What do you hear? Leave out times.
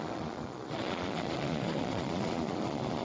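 Ocean surf breaking and washing up a sandy beach, a continuous rushing wash that swells and eases as the waves come in.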